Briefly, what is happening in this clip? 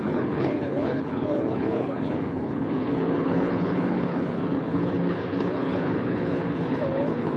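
Several Grand Prix class inboard racing hydroplanes running at racing speed together, their engines overlapping in wavering pitches.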